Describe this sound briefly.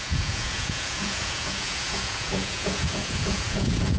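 Narrow-gauge steam locomotive standing and letting off steam: a steady hiss.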